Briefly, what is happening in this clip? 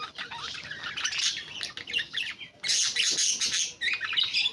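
A group of budgerigars chattering and warbling: a dense run of fast chirps with short pauses.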